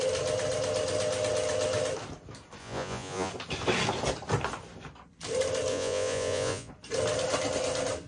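Industrial sewing machine running in three short bursts of steady stitching, stopping and starting between them. In the pauses, a stiff, crinkly sheet of material rustles as it is pulled and repositioned under the needle.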